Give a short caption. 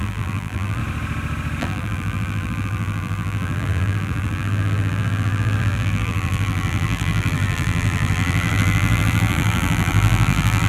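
Honda Rebel 1100's parallel-twin engine running as the motorcycle rides by.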